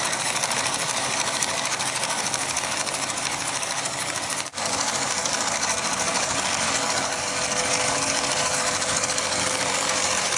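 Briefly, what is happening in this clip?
Pathescope 200B 9.5mm film projector running, its motor and mechanism making a fast, even mechanical clatter. The oiling points have just been oiled and it is sounding smoother, though it still needs new grease.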